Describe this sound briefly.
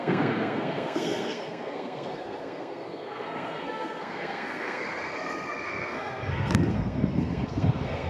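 Indistinct background voices, with bursts of low rumbling.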